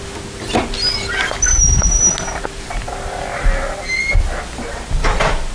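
Handling noise from a handheld camera being moved about: scattered clicks and knocks over a faint steady hum that fades out near the end, with a brief high whine about one and a half seconds in.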